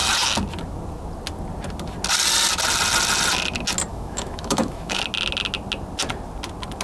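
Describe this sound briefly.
Cordless impact driver running down the bolts on a Bosch VE diesel injection pump, in several short bursts of motor whine.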